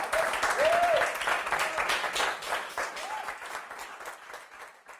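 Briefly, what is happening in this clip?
A small group applauding, with a few voices heard over the clapping.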